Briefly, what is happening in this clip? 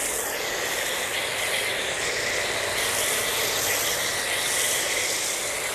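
JPT 1800-watt electric pressure washer running while its foam cannon sprays thick foam onto a car: a steady hiss of spray over the machine's steady running sound.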